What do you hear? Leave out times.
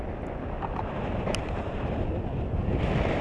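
Wind buffeting the microphone of a handheld action camera during tandem paraglider flight.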